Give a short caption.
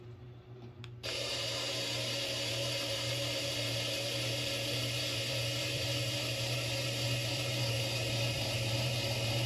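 8-inch linear actuator's electric motor and gear drive whining steadily as it moves its rod.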